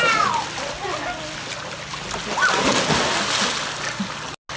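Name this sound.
pool splash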